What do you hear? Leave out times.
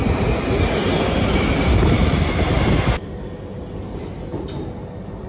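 Bangkok MRT Blue Line metro train pulling into an elevated platform.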